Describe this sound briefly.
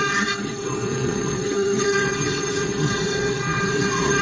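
CNC router spindle running with a steady whine while its bit cuts a wooden blank turning in the rotary-axis chuck.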